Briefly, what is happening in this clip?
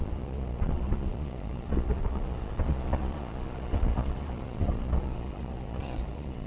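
Fireworks firing in a display.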